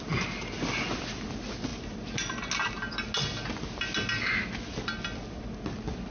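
Light metallic clinks from a cable-machine handle and its carabiner clip being picked up and pulled: a handful of short, ringing clinks between about one and a half and four seconds in.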